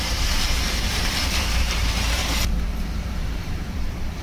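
Hissing of water coming to the boil in a frying pan as dry vermicelli goes in; the hiss cuts off abruptly about two and a half seconds in. A low steady rumble runs underneath throughout.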